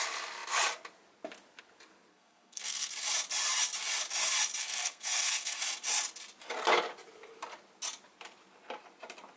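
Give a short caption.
Small 9 g hobby servos whirring and buzzing in short, stop-start bursts as the transmitter sticks swing the foam model's control surfaces back and forth.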